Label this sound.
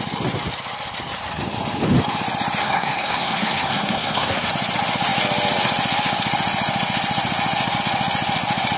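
rice thresher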